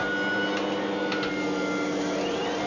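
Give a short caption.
Hitachi ZX210F-5G long-arm excavator's diesel engine running steadily under load with a steady hydraulic whine, heard from the cab as the boom swings a bucket of mud, with a few light knocks and clicks.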